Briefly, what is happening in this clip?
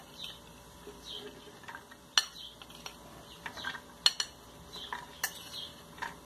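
Metal spoon scraping and clinking against a ceramic bowl as fresh corn kernels are pushed off into a plastic blender jar: irregular light taps and clinks, with a handful of sharper ones.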